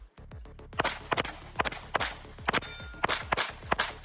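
Rapid pistol fire from a custom-built open-division race gun: about nine shots, roughly two a second, starting about a second in, with metallic clangs of steel targets ringing when hit.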